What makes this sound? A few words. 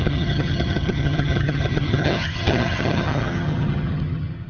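paramotor engine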